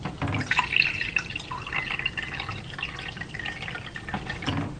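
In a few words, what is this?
pouring water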